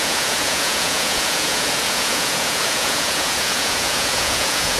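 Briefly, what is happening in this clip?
Steady rushing of water from a waterfall and the boulder-strewn stream below it, an even unbroken hiss.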